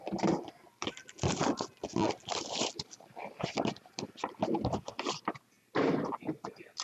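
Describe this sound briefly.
Plastic shrink wrap being torn and crumpled off a trading-card box by hand: irregular crinkling and crackling.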